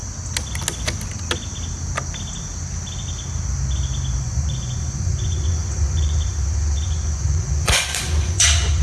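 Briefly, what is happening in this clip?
Hatsan Nova QE .25-calibre PCP air rifle.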